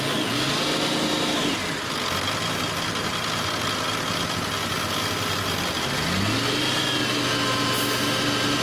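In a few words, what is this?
concrete pump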